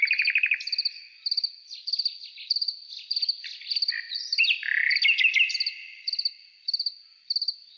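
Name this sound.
birds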